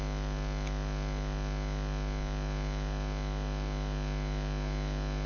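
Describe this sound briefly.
Steady electrical mains hum with hiss in the recording.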